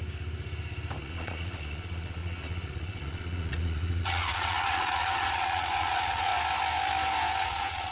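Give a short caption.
Small benchtop wood lathe running with a steady low motor hum while a hand-held turning tool cuts the spinning pen blank with a scraping hiss.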